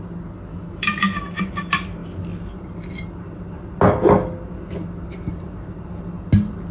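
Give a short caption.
Condiment bottles being handled on a kitchen counter beside a stainless steel mixing bowl.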